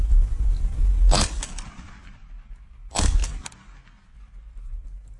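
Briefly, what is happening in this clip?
Rustling and brush noise from walking through cover.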